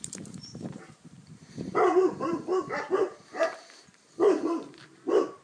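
Dogs barking: a quick run of barks about one and a half seconds in, then two single barks about a second apart near the end.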